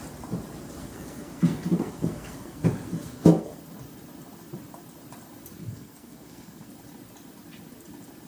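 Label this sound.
knocks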